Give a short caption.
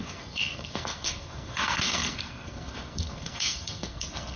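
Metal tools and hardware clinking and clattering as they are handled, a string of sharp separate knocks.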